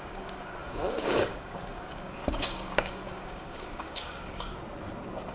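Close-miked eating sounds: a slurp through a drinking straw about a second in, then chewing and the handling of a soft sesame burger bun, with a few sharp clicks. A faint low hum runs underneath.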